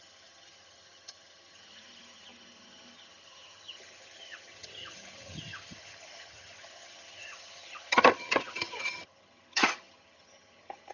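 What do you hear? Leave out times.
Food frying in a pan over a charcoal stove, a faint sizzling.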